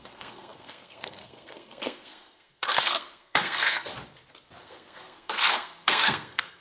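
A plasterer's smoothing float scraping over fresh, wet interior plaster: light rubbing at first, then four loud scraping strokes of about half a second each, starting about two and a half seconds in.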